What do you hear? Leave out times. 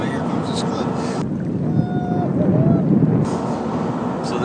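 Steady road noise inside a pickup truck's cab.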